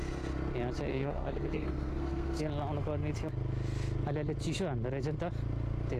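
Motorcycle engine running steadily while riding, its note shifting a little before the middle with a brief dip just after, under a man's voice talking in snatches.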